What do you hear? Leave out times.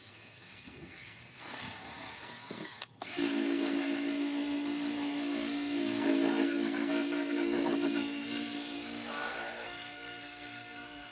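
Cordless drill spinning a buffing pad against a plastic light-bar lens: a steady motor whine with the pad rubbing on the plastic.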